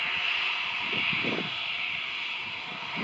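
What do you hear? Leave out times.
Jet engines of a twin-engine Airbus A320-family airliner at taxi power: a steady high whine that grows louder as the aircraft comes closer.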